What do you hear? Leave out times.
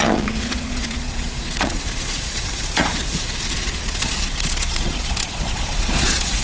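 Neck meat sizzling faintly on a charcoal grill's wire grate, with a few sharp clicks of metal tongs against the grate as the pieces are turned.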